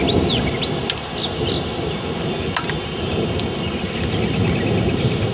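River water running steadily, with small birds chirping, mostly in the first couple of seconds. A faint click about a second in and a loud sharp click near the middle.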